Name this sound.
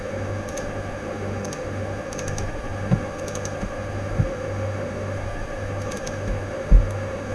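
computer mouse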